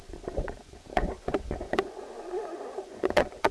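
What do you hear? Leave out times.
Underwater camera housing knocking and scraping as it drags over the seabed, with muffled low rumbles between the knocks.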